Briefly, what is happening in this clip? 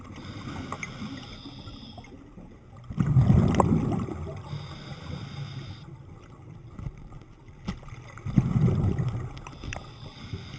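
Scuba diver breathing underwater through a regulator.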